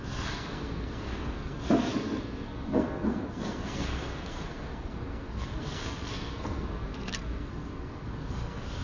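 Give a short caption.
City street ambience.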